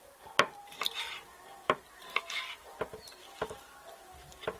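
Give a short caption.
Knife chopping raw beef heart on a wooden cutting board.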